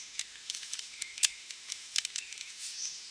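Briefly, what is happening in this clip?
MRE packaging being handled.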